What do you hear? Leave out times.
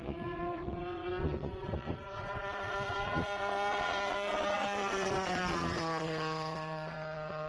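DLE-20 single-cylinder two-stroke gasoline engine of an RC P-51 Mustang model, driving its propeller in flight overhead with a steady buzzing note.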